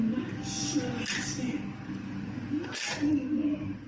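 A person eating, biting into and chewing a piece of veggie-meat barbecue, with two sharp clicks: one about a second in and a louder one near three seconds.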